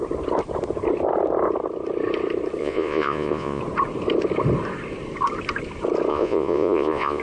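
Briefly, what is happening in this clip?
Underwater sound through a waterproof camcorder's microphone.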